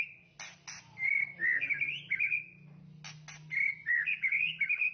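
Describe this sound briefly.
White-rumped shama (murai batu) giving its harsh rattling 'kretekan' call, used as a lure.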